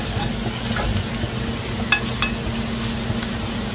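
Light clicks and faint scraping of a black spatula moving roasted Brussels sprouts around a white ceramic baking dish, over a steady low hum.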